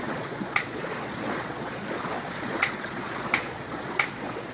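Spark igniter of a combustion potato cannon clicking repeatedly without the gun going off: one sharp click, then four more about two-thirds of a second apart. This is a misfire, with the charge not lighting.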